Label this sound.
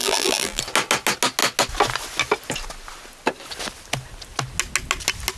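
hand saw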